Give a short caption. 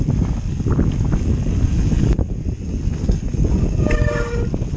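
A mountain bike ridden over a rough, muddy trail: tyre rumble and the bike rattling over bumps, with wind buffeting the on-board camera's microphone.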